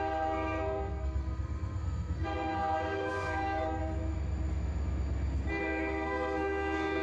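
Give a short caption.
Diesel freight locomotive's air horn sounding several blasts, the last one long, as it approaches a grade crossing. After the horn, the heavy low rumble of the diesel locomotives' engines builds as the lead units roll past close by.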